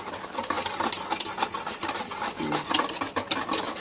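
Wire whisk scraping and clicking rapidly against a metal saucepan while stirring a thick, boiling chocolate mixture.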